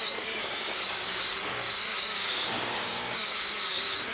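X550AIOP quadcopter's electric motors and propellers whining steadily in flight, several high tones wavering up and down together as the throttle shifts, over a hiss.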